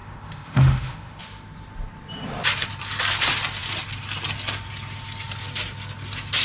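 A ceramic baking dish is set down on a wooden cutting board with one sharp clunk about half a second in, then the aluminium foil covering it is peeled off with crinkling and rustling for about four seconds.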